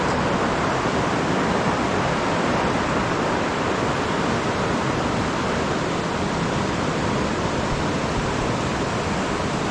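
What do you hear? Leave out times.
Steady rushing of a big, fast-flowing river: a dense, even noise with no separate events. It drops out for an instant late on and resumes.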